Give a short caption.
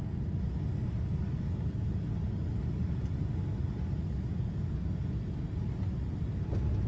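Cabin noise in a Boeing 787-10 during landing.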